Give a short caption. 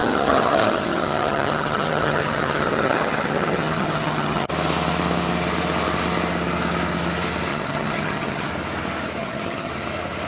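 A Seahawk helicopter flying past.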